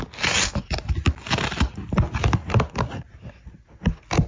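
A cat biting and tearing at the edge of a piece of cardboard with its teeth: irregular crunches and rips that thin out about three seconds in, with two sharp crunches near the end.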